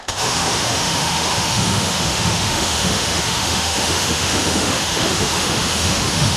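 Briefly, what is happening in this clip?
Kränzle 1122 TST electric pressure washer set to about 1000 PSI, its wand jet hissing steadily as it rinses the underside of a car's hood and the engine bay, with a low hum beneath.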